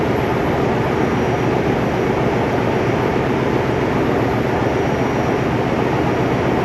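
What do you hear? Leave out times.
Marine diesel generator engines running in a ship's engine room: a loud, steady machinery drone with no change and no separate knocks or clicks standing out.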